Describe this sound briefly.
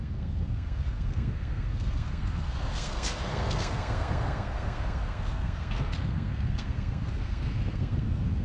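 Wind buffeting the microphone, a loud steady low rumble.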